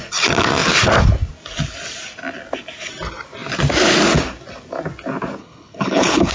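Paper rustling and handling noises as a picture book's page is turned, in a few short, scratchy bursts.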